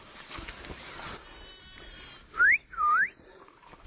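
Footsteps crunching and brushing through dry bushes and grass, then two short, loud calls that each sweep rapidly upward in pitch.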